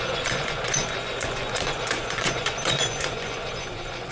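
Sharp metallic clicks from a Honda CB750 transmission's shift mechanism and gears as it is shifted on the bench, an irregular series with the loudest click about a second in.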